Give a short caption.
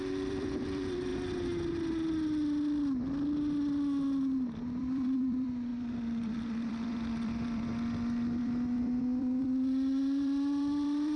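Yamaha R6 sport bike's inline-four engine at high revs on track, heard from onboard with wind rush.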